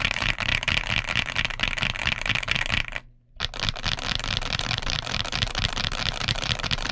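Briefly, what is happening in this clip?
Ajazz AC100 mechanical keyboard with Butter Ice Cream linear switches and doubleshot PBT Cherry-profile keycaps.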